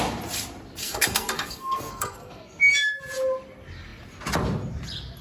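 A metal sliding gate being worked open on its track: rolling, scraping rattles broken by sharp metallic clanks, with a short squeal a little past the middle.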